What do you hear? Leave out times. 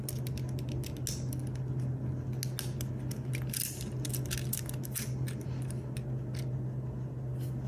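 LEGO Technic plastic parts clicking and snapping as they are handled and fitted together: scattered sharp clicks at irregular intervals.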